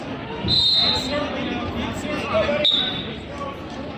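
Referee's whistle blown twice, two short steady blasts about two seconds apart, over voices in a large gym. A single thud comes just before the second blast.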